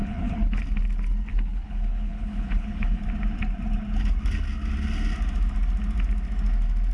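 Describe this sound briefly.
Motorcycle engine running at road speed, with wind rushing across the microphone.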